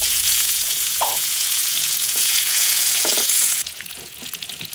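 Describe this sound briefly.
Hot oil sizzling and spitting in a frying pan as whole boiled eggs and vegetables fry, the hiss dipping briefly now and then. A few sharp knocks of a spatula against the pan, two of them heavier.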